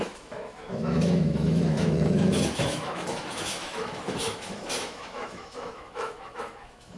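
Golden retriever growling low for about two seconds, starting about half a second in, guarding a ball in play with another dog. Sharp clicks and knocks sound in between.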